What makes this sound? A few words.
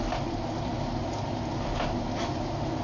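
knife chopping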